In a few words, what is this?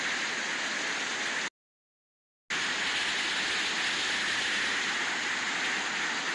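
weir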